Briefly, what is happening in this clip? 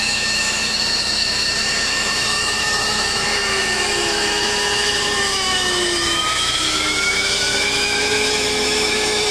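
F-15 fighter jet engines running on the ground with a steady high whine.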